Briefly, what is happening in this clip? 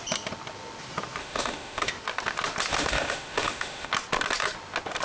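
Rapid, irregular clicking and tapping in clusters, like typing.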